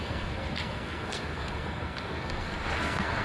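Steady low outdoor background rumble, like distant road traffic or wind on the microphone, with a few faint clicks.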